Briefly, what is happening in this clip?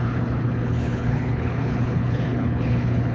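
Steady low hum of pool machinery under a hiss of water.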